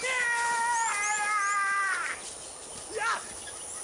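A long drawn-out call with a clear pitch, lasting about two seconds and stepping down slightly in pitch about a second in. A short falling call follows about three seconds in, with faint high bird chirps behind.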